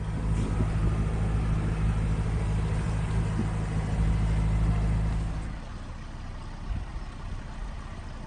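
Narrowboat's engine running steadily at cruising speed with an even low hum. About five and a half seconds in it cuts to a much quieter, fainter hum.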